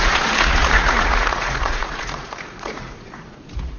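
Audience applauding, strongest in the first second or two and then dying away.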